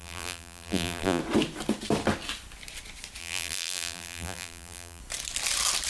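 Plastic packaging crinkling and rustling as items are handled and lifted out of a box, with a few sharp knocks and crackles about a second in and one loud, brief crinkle or rip about four seconds in.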